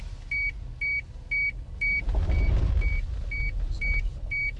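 A car's dashboard warning chime beeping over and over, about twice half a second in short even beeps, inside a moving SUV with engine and road rumble that swells around the middle.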